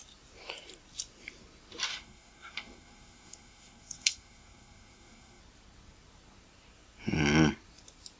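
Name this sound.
screwdriver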